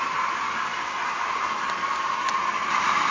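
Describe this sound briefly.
Steady whir of the small electric motors and running gear on a model railway layout, with Faller Car System lorries and a model train running.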